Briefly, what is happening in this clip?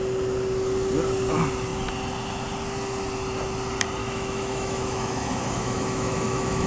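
Steady motor hum with one strong, unchanging pitch: a bee vacuum running during a honeybee cutout.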